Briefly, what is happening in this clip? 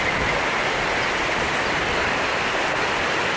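Shallow river rushing steadily over a gravel and stone bed.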